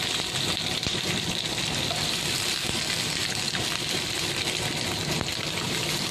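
Sliced white onion and ginger frying in hot oil in a wok, a steady sizzling hiss, with a single sharp click about half a second in.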